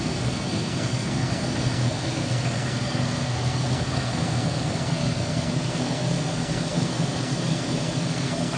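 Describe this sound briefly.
Electric motors of a potato chip processing line running steadily: a potato slicing machine and slice conveyors, with a constant low hum.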